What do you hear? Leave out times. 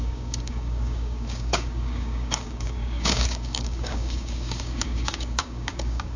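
Picture dice clicking and tapping as they are set down and nudged into a line on a card.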